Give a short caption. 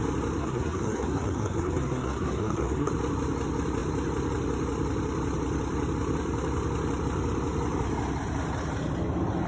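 Mack CH600 truck's diesel engine cold-starting.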